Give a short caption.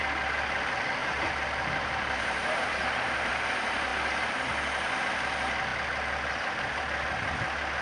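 Engines of two truck-mounted boom cranes running steadily while they hoist a small cabin off a flatbed trailer, with a low rumble and a steady whine on top.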